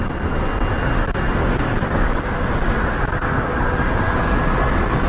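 Steady wind and road rush at freeway speed on a Zero SR electric motorcycle held at full throttle, heavy low buffeting on the microphone. The electric drive itself is nearly silent, leaving only a faint thin high whine above the rush.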